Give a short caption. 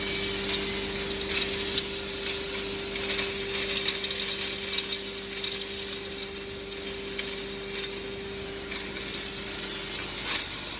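Electric-motor-driven herb grinding machine (pulverizer) running under load as dried herb roots are fed into its hopper: a steady hum over a constant noisy grinding, with occasional sharp knocks.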